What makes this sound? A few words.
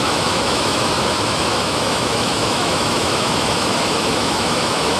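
wave machine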